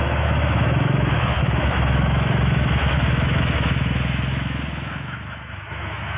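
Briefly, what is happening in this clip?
Heavy diesel tank truck's engine running with a deep, steady drone and hissing road noise as it passes close and pulls away.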